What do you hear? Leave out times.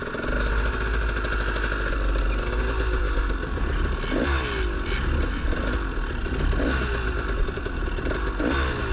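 Dirt bike engine running on a rough trail, its pitch rising and falling with the throttle, with scattered clattering knocks over rocky ground.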